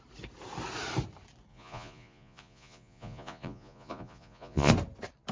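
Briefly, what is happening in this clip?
Keys jangling among a series of sharp clicks and knocks.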